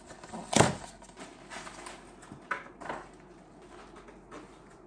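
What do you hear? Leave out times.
Unpacking noise: styrofoam packing blocks and plastic wrap being pulled off and handled, with clattering knocks.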